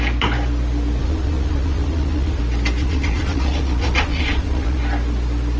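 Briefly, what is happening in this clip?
Kitchen knife slicing a tomato on a bamboo cutting board.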